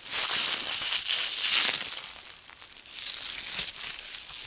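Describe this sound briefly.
Gold leaf crinkling and tearing as it is kneaded into clear moonstone slime by hand, close to the microphone.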